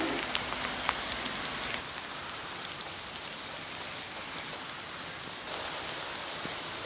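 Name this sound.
hiss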